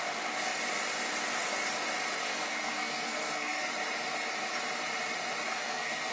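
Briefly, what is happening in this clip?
Pod coffee machine brewing a decaf pod.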